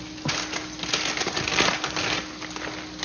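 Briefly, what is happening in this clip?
Alfredo sauce sizzling in a skillet over a steady low hum, broken by irregular bursts of rustling and scraping as shredded cheese is shaken in from a plastic container and stirred in with a spatula.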